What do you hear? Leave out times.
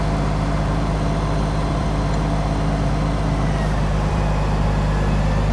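Bucket truck's engine running steadily and driving the boom hydraulics as the bucket is swung.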